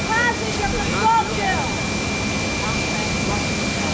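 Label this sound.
jet engine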